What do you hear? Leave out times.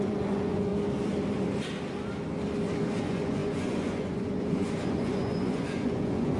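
Onion grading and packing machine running: a steady hum with a dense rattle and knocking of onions tumbling over the rollers and conveyor.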